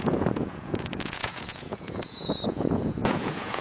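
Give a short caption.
1.3G consumer aerial firework shells going off.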